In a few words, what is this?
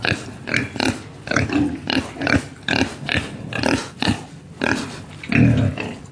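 pig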